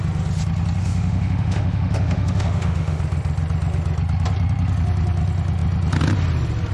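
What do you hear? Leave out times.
Garden tractor engine running steadily.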